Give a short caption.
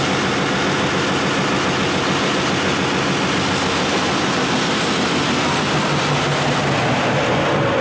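Weber MK 1/1-1350 flow-through slag grinder running: a loud, steady machine hum and hiss from its abrasive grinding belt and drive.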